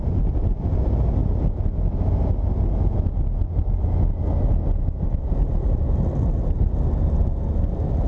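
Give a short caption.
Wind rushing and rumbling over the microphone of a 2006 Yamaha FJR1300 motorcycle riding at speed, with the bike's inline-four engine heard faintly underneath.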